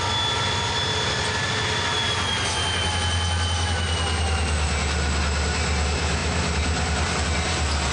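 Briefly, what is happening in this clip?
Freight train rolling past, a low rumble of engines and wheels under high steady squealing tones that slowly sink in pitch.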